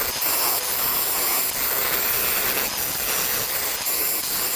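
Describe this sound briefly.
An improvised wood lathe's motor starts up and spins a teak cylinder.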